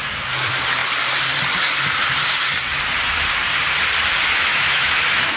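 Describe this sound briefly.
HO scale model trains running on track, a steady rolling noise.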